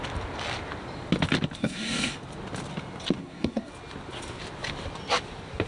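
Clear plastic storage bins being handled and set down: a handful of sharp plastic knocks and clacks, a quick cluster of them about a second in, a short scrape just after, then single knocks spread through the rest.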